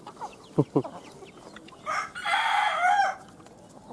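A rooster crows once, about two seconds in, for a little over a second, among scattered clucking and the light tapping of chickens pecking feed from a dish. Two dull thumps sound about a second in.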